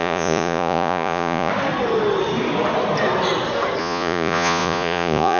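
Table tennis balls clicking on the table and rackets in a large hall, over a steady murmur of people talking. A short, loud voice cuts in near the end.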